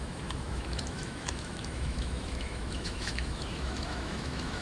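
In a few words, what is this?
rooster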